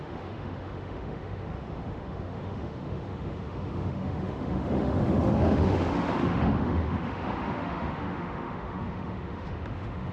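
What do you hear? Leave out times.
A car passing on the street.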